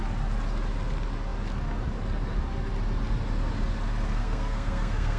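Steady wind rumble buffeting the microphone of a moving cyclist, with road noise.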